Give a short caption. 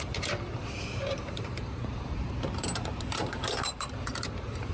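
Keys jangling in short, irregular bursts as someone walks along a semi-trailer, over a steady low engine hum from an idling truck.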